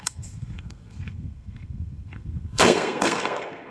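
AR-15-style rifle firing: one sharp shot about three-quarters of the way in, the loudest thing here, with a second crack close behind it and a long echoing tail.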